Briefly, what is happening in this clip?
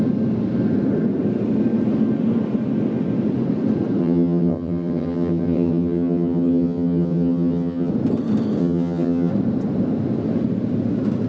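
Automatic car wash machinery working over the truck, heard from inside the cab: a loud, steady noise of water spray and brushes or blowers on the body.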